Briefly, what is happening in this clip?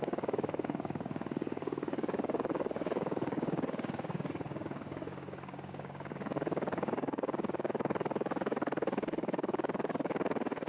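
AH-64 Apache attack helicopter hovering low: a loud, continuous beat of its four-blade main rotor over the twin-turboshaft engine noise, swelling and easing a few times.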